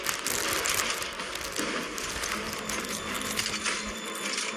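Plastic potato-chip packet crinkling and rustling as hands dig into it, with chips being crunched, a dense, irregular crackle throughout.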